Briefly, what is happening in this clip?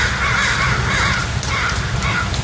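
A bird calling outdoors.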